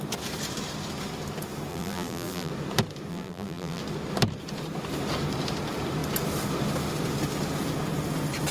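Car engine running, heard from inside the cab as a steady low hum, growing slightly louder about halfway through. Two sharp knocks sound about two and a half and four seconds in.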